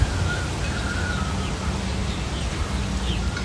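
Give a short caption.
Outdoor ambience: a few short, faint bird calls over a low steady hum.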